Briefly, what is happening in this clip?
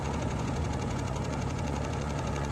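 Tractor engine idling steadily.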